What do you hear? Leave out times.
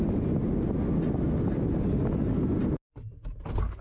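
Steady rush of road and wind noise in the cab of a Chevrolet van driving with the window open.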